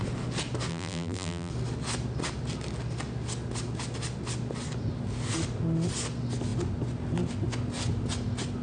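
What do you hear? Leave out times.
A cloth rubbing mineral oil into a wooden spoon.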